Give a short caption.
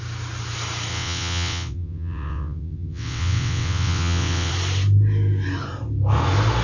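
Breath blown through the cut-off tip of a turkey baster onto wet poured acrylic paint, spreading it into blooms: a breathy hiss in four blows.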